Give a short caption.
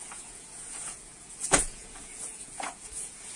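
Hands kneading and patting a large ball of bread dough in a plastic basin: soft, irregular pats and presses.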